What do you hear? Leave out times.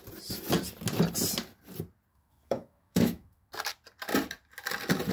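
Things being handled on a plywood board: rustling of cardboard and a plastic bag of metal nuts, with light knocks of tools against the wood, coming and going in short spells.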